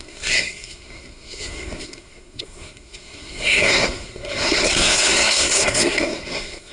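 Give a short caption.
Irregular scraping and rustling from a body-worn camera rubbing against tree bark.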